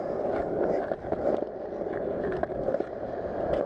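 Skateboard wheels rolling over a concrete skatepark surface: a steady rolling rumble with frequent short clicks scattered through it.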